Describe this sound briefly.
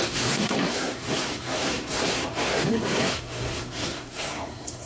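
Dremel-type rotary tool with a small polishing wheel buffing guitar frets.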